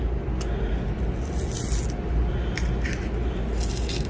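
Tiny glass Miyuki Delica seed beads trickling from a palm into a small clear plastic tube: a light rattling hiss in two short bursts, with a few small clicks. A low steady hum sits underneath.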